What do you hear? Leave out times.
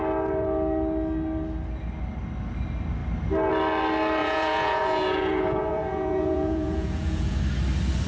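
Diesel freight locomotive's horn sounding the grade-crossing signal, long, long, short, long, over the steady rumble of the approaching engines.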